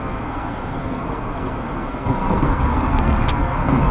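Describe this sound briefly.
Road noise inside a moving car at highway speed.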